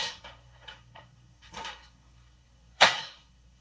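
Three short clunks and knocks of objects being handled, the third, about three seconds in, the loudest, with a brief ring after it. A low steady hum runs underneath.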